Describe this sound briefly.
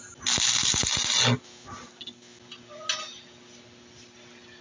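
Stick (arc) welder striking a short tack weld on the steel frame.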